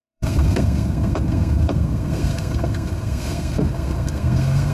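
Smartphone being handled close to its microphone: about four sharp clicks from fingers and grip over a low rumble, cutting in after a brief silence.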